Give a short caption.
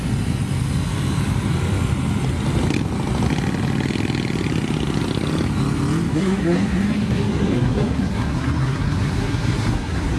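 Motorcycle engines at low parade speed: a Honda Rebel 1100's parallel twin running steadily in a low gear among the rumble of many surrounding motorcycles.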